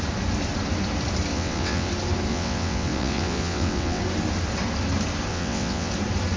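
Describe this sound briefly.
Goat udder pieces deep-frying in a pot of hot oil: a steady sizzle with many fine crackles and pops.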